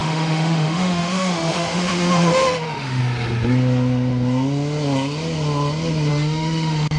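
Off-road rally cars' engines running hard on dirt climbs, the pitch rising and falling as the revs change. The engine note changes about two and a half seconds in as a different car takes over.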